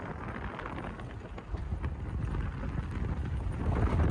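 Off-road jeep jolting over a rough track: repeated knocks and rattles from the body over a low engine and tyre rumble, getting louder near the end.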